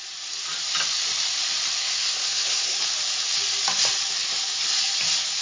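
Pork belly and freshly added chopped onion sizzling in hot oil in a wok, stirred with a wooden spatula that knocks and scrapes against the pan now and then.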